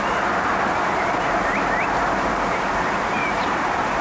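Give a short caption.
Outdoor ambience: a steady rushing hiss, with small birds giving short, scattered chirps a few times.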